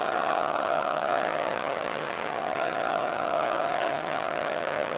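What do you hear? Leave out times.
Football stadium crowd: thousands of fans keeping up a steady hum of voices and chanting.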